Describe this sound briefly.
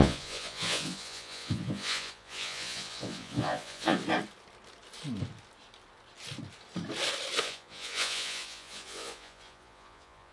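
Clear plastic packaging crinkling and tearing as it is pulled off a stainless steel strainer hopper, in irregular rustles.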